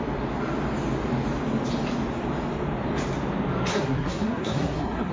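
Master Art coloured pencil scratching on paper as it shades in a drawing, in uneven strokes, over a steady background hum and hiss.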